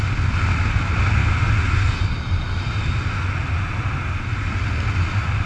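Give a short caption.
Airflow of a paraglider in flight rushing over the camera microphone.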